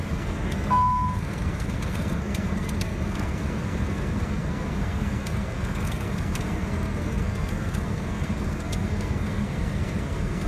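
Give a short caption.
Steady low rumble inside an Airbus A320 cockpit as the airliner rolls out on the runway just after touchdown.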